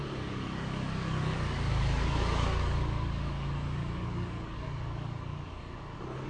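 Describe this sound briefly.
Street ambience with a motor vehicle passing close by.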